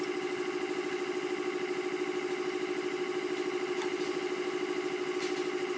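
An engine running steadily: a strong, even hum with a fast, regular pulse.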